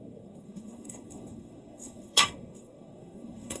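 Hands handling artificial greenery stems and a grapevine wreath on a worktable: a few faint ticks and rustles, with one sharp click about two and a half seconds in.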